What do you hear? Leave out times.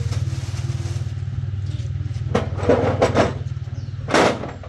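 Metal clanks and clatter as a cantilever toolbox is opened and its trays fold out.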